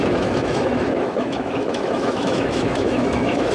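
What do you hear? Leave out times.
Miniature ride-on railroad train rolling along its track: a steady rumble and clatter of the cars' wheels on the rails, with clicks from the rail joints.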